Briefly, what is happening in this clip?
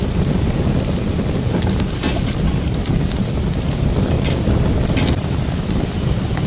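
Wood fire burning in a fireplace.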